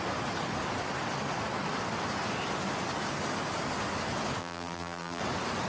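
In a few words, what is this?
wind and rain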